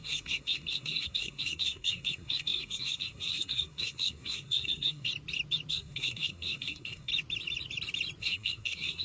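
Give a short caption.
White-throated kingfisher nestlings giving food-begging calls: a continuous, rapid, high-pitched chirping chorus, over a low steady hum.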